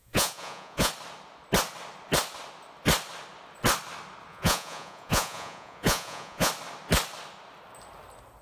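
FN semi-automatic pistol in .40 S&W fired eleven times in steady succession, about a shot every two-thirds of a second, each with a short echo; after a pause one more shot comes at the very end.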